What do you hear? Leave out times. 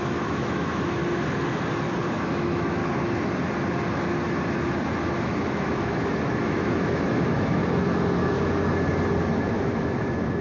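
Machinery of a wheat processing plant running: a steady drone with a low hum and a few constant whines.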